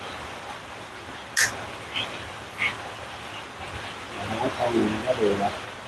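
A single sharp snip of small scissors cutting through the roots of a Mai (yellow apricot) sapling, followed by two faint ticks of the blades. A soft voice-like sound follows near the end.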